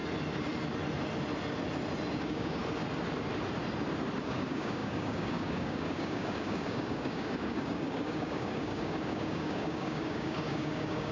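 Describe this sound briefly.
Loaded auto-rack freight cars of a BNSF train rolling past: a steady, unbroken rumble of steel wheels on the rails.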